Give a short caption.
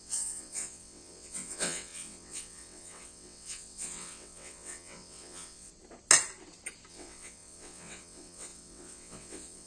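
Metal spoon and fork clinking and scraping against a plate while scooping up corn kernels.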